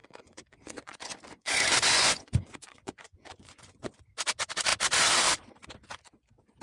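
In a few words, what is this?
power tool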